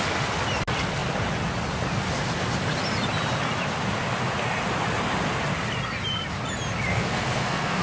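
Steady rushing outdoor noise with a few short bird chirps over it. The sound drops out for an instant about half a second in.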